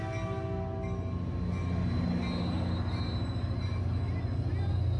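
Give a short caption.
Caltrain diesel locomotive's multi-tone air horn sounding five blasts, the last four long, long, short, long, the standard grade-crossing warning. A low engine rumble runs under the horn as the train approaches and passes close by.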